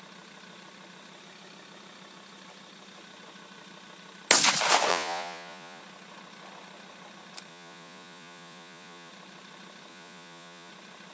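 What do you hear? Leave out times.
A vehicle engine idles steadily throughout.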